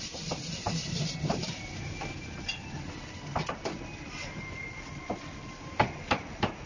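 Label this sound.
wok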